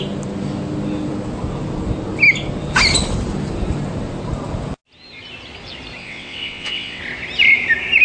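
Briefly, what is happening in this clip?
Birds chirping: a few short calls over a steady outdoor hum.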